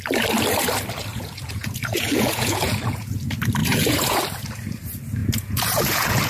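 Kayak paddle strokes: the blades dipping and pulling through the lake water, sloshing and splashing with each stroke, every second or two.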